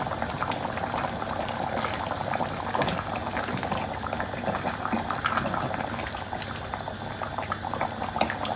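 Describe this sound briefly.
Fish, potato and tomato curry boiling in a metal pot, bubbling with many small pops.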